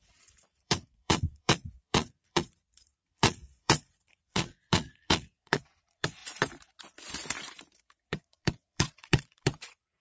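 Stone axe chopping into a green bamboo stem: about twenty sharp strikes at roughly two a second, with a stretch of crackling rustle around the middle.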